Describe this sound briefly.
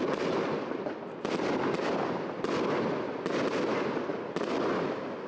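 Professional fireworks display.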